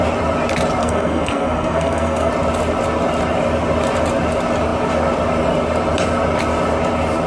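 Steady mechanical hum, with a few light clicks of a fork scraping roasted spaghetti squash on a foil-lined tray; the sharpest click comes about six seconds in.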